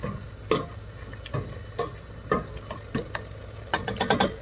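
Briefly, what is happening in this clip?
Metal potato masher clinking and knocking against the bottom and sides of a stainless steel pot while mashing cooking blueberries to release their juice. Irregular sharp clicks.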